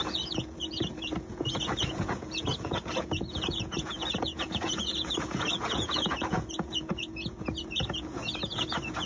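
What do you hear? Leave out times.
A brood of 19-day-old chicks peeping constantly, high and overlapping, while they peck at grain in a plastic feeder and scratch through the bedding with many quick clicks. A steady low hum runs underneath.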